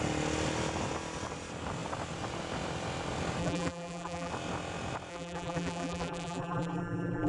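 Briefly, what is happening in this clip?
Yamaha sport motorcycle's engine running under way.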